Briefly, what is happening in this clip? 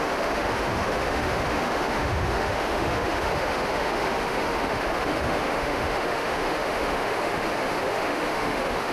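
Shallow, clear mountain river running over stones and gravel.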